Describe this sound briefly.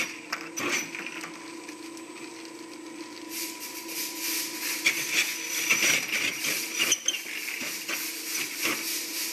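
Wheel test rig running, its tire rolling on concrete.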